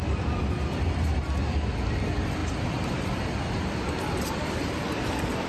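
Calgary CTrain light-rail train pulling into the station platform, with a heavy low rumble that eases off a little as it slows to a stop.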